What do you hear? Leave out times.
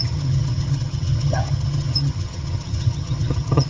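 A few faint scratches and rustles of wood-shaving nest litter as an incubating barn owl shifts on her eggs in the nest box, over a steady low hum.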